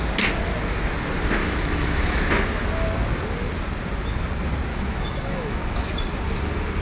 in the niu-rou-mian shop, Next to the park, Traffic Sound, Binaural recordings, Zoom H4n + Soundman OKM II
Taipei City, Taiwan, 22 January 2014, 18:33